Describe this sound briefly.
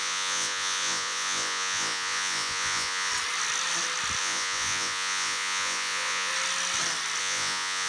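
Electric angle grinder running steadily with a high motor whine as it grinds down a dairy cow's hoof horn during trimming.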